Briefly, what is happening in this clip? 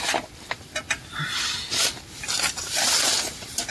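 Rustling and scraping of a cloth wiping up spilled coffee on a tent floor, in irregular short strokes with a few light knocks and clinks among them.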